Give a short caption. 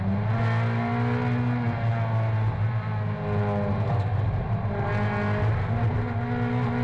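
Toyota race car's engine heard from inside the cockpit, running at high revs under racing load.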